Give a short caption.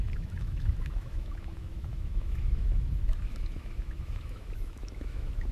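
Low rumbling of moving river water around a wading angler, mixed with wind buffeting the microphone, with a few faint ticks.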